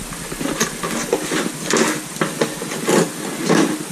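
Scattered clicks and light knocks of tools and parts being handled while a dirt bike is put back together, about eight in four seconds, the loudest near the end.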